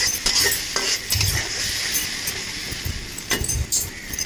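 Masala paste of onion paste and ground spices sizzling in oil in a metal karahi as a metal spatula stirs it, with a steady hiss and a few sharp clinks and scrapes of the spatula against the pan.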